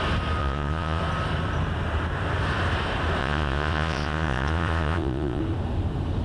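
Engine and road rumble heard inside a moving coach, a steady low drone with hiss above it. The hiss drops away suddenly about two-thirds of the way through.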